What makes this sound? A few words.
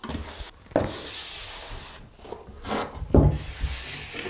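trowel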